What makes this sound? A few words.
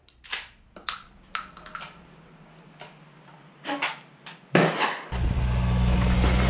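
shotgun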